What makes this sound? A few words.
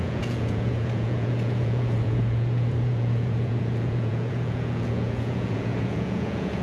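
machinery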